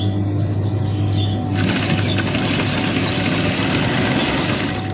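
Sewing machine stitching in one fast, continuous burst of about three seconds, starting about two seconds in and stopping near the end.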